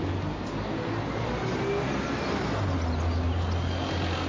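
Single-deck city bus driving along a street over steady traffic noise. Its engine hum grows louder about two and a half seconds in as it passes close by.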